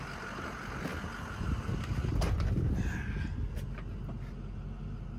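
Ford 6.0 Power Stroke V8 turbo-diesel idling steadily, heard from the cab with the door open. A single knock comes about two seconds in.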